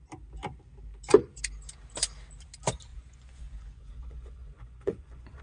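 Pliers gripping and working a tight metal cap off an expansion vessel's Schrader valve: a scattered series of sharp metallic clicks and clinks, the loudest about a second in.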